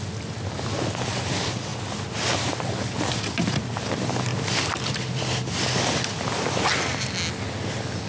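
Kayak paddle stroking through the water, over a steady wash of water and wind noise, with a few short sharp clicks through the middle.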